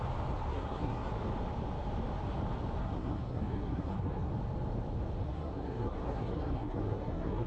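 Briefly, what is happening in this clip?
Steady road and wind noise of a car driving.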